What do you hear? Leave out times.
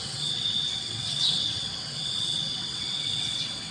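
An insect chirping steadily in a continuous run of high-pitched, evenly repeating chirps, with a few faint clicks and taps over a low hum.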